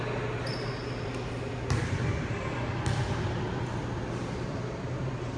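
Volleyball struck twice, about a second apart, each hit echoing in a gymnasium, over a steady low hum.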